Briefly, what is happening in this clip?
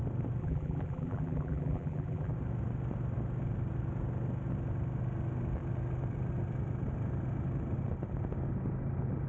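Ducati Panigale sportbike engine cruising on the highway, a steady drone at a nearly constant pitch.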